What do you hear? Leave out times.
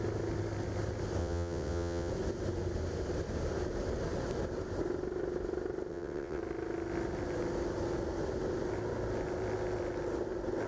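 Engine of the vehicle being driven, running steadily under way, its note rising and falling with the throttle through the bends, over steady road and wind noise.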